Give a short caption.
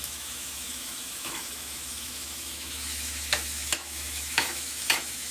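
Chicken pieces and diced onions sizzling in hot oil in a skillet, with sharp clicks of a metal fork knocking against the pan as the pieces are turned to brown lightly.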